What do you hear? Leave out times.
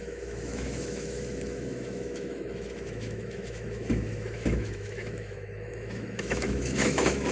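Toyota Land Cruiser 76 engine running steadily while driving on a rough dirt track, heard from inside the cab.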